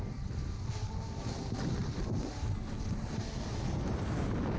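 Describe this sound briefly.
Wind rushing over a GoPro action camera's microphone while descending a snowy slope, with the hiss of sliding on snow underneath. The noise is continuous and swells and dips.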